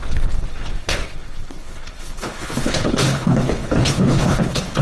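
Handling noise: a paper pedigree sheet rustling as it is set down on a wooden slatted pigeon basket, with scattered knocks over a low rumble.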